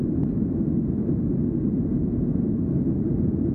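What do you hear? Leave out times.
Steady, deep, muffled cabin noise of a Boeing 737-800 in flight: its CFM56-7B turbofan engines and the airflow over the fuselage heard from inside the passenger cabin.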